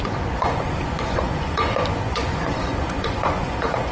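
Spatula folding a ricotta and egg mixture in a mixing bowl: faint, irregularly spaced ticks and taps as the spatula knocks and scrapes against the bowl.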